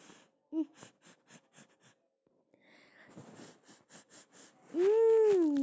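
Several soft quick clicks and breathy puffs, then near the end a child's drawn-out voiced sound that rises, slides down in pitch and holds before cutting off suddenly.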